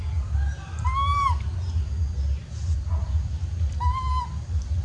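Baby monkey giving two short, high, arching calls about three seconds apart, calling for its mother.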